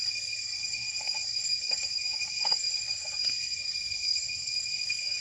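Steady, high-pitched insect drone of tropical forest, holding several pitches at once. A few soft clicks and brief squeaks come between about a half and three seconds in.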